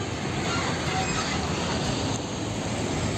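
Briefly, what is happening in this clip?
UD Quester fuel tanker truck driving past, its diesel engine rumbling under steady tyre and road noise.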